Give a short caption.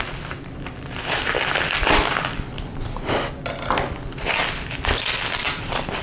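Plastic bubble wrap crinkling and rustling in bursts as hands pull it open around a hard plastic graded-card slab, with a couple of sharp snaps.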